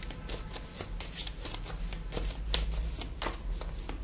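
A tarot deck being shuffled by hand: a run of quick, irregular card clicks and rustles.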